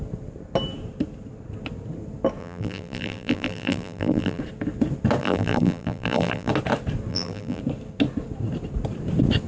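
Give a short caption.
Hands working seasoning into raw steaks on a ceramic plate: soft, wet handling with scattered taps and clinks against the plate.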